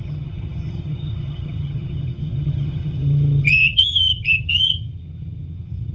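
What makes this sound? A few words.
thrush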